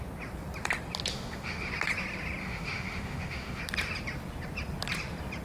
Stromovka Park clapping action
clapping action for
ew maps of time workshop in Prague. 3 recordings were synchronized and merged to form this piece.